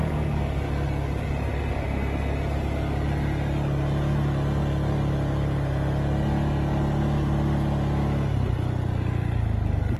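ATV engine running steadily at riding speed. The engine note drops near the end, then the sound falls away abruptly.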